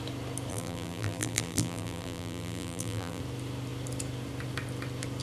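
Scattered small clicks and taps from the joints and parts of a Soul of Chogokin Getter Dragon die-cast figure as it is posed by hand, heard over a steady low hum.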